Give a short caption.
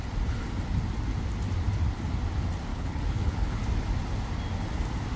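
Steady outdoor rain ambience on wet paving, with a low rumble of wind on the microphone.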